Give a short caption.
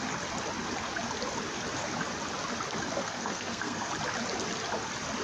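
Shallow mountain stream running over rocks, a steady, even rush and trickle of water.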